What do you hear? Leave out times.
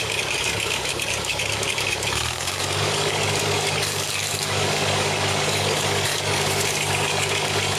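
Kubota L275 tractor's diesel engine running, driving a homemade PTO stump grinder.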